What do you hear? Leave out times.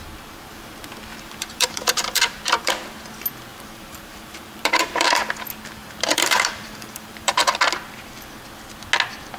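Wrenches and metal engine parts clicking and clanking as intake fasteners and parts are worked loose by hand.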